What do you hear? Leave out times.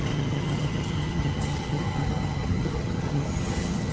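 Stockholm metro train heard from inside the carriage as it slows into a station.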